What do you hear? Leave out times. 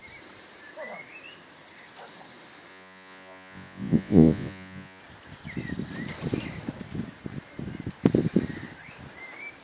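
Wild birds singing and chirping in the background.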